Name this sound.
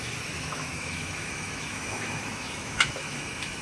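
insects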